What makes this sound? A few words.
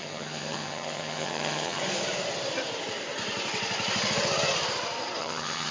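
motorcycle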